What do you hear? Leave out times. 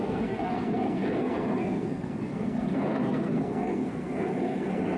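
Steady jet aircraft noise from an F-111's twin turbofan engines, a rumble that swells and eases a little.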